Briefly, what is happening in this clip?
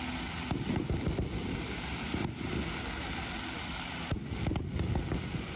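Firework display.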